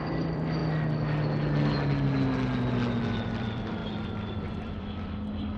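Three Rolls-Royce Merlin V12-engined warbirds, a Spitfire Mk I, a Hurricane and a Hispano Buchon (Bf 109), flying past in formation. The combined propeller-engine note is loudest about one to two seconds in and drops steadily in pitch as they go by.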